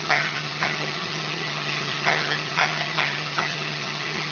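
Steady low machine hum, with a few short sharp sounds over it about half a second in and again around the middle.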